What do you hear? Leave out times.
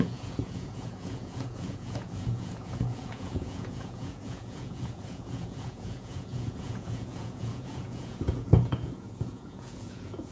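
Wooden rolling pin rolling fresh noodle dough back and forth on a floured countertop: a steady rubbing, broken by a few sharp knocks.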